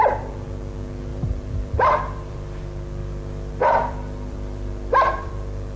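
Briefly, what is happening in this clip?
A dog barking repeatedly.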